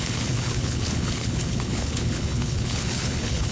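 Steady low hum and hiss with faint scattered crackling.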